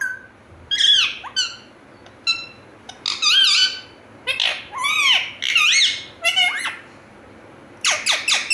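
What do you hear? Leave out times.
Male rose-ringed parakeet (Indian ringneck) squawking and chirping in a long series of high-pitched calls. They come singly and in quick runs of three to five, many bending up and down in pitch, with short pauses between.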